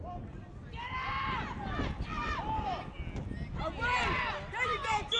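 Several people yelling over a football play, with wind rumbling on the microphone. A long, steady whistle blast starts near the end.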